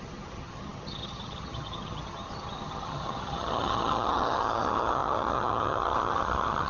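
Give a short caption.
OO gauge model train running past on garden track.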